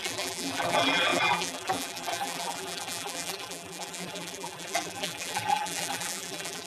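Sesame-crusted tuna steaks sizzling in a hot frying pan as they are lifted out with metal tongs. The sizzle swells louder about a second in, then settles to a steady hiss with a few light clicks.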